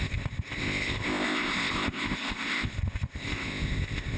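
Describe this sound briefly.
Motocross bike engine revving up and falling back again and again as the rider accelerates out of corners and shuts off into them, recorded on board the bike, with sharp knocks and rattles from the bumpy dirt track.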